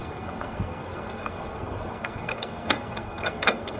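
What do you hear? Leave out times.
Small metal clicks and knocks from hands working on a lawn-tractor engine's air cleaner.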